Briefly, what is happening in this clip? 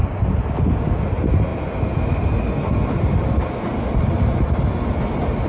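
Electric commuter train running along the tracks below.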